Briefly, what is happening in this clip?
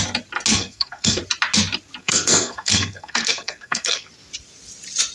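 Hand screwdriver driving a screw to fix a plastic enclosure to a wooden panel.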